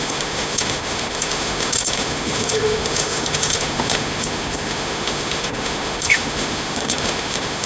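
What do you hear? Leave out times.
Scattered small clicks, taps and clinks of balsa strips and small tools being handled on a workbench while sheeting a balsa model-plane fuselage.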